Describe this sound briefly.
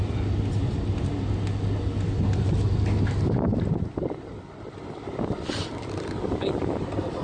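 Steady low hum of a running engine, with faint voices in the background.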